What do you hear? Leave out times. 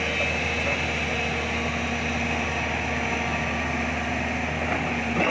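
Tracked excavator's diesel engine running steadily while it digs.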